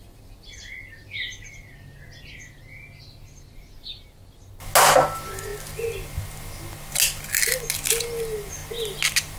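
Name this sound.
egg cracking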